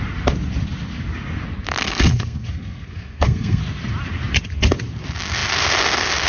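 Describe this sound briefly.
Aerial fireworks bursting overhead in an irregular series of sharp bangs, with two longer hissing stretches.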